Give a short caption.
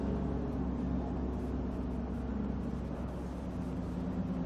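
Gongs played softly in a warm-up, giving a steady drone of many overlapping tones over a low hum, with no distinct strikes.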